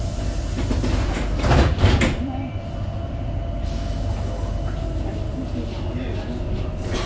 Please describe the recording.
interior train underground subway metro overground several stations
interior, overground, field-recording, underground, subway, light-rail, arrives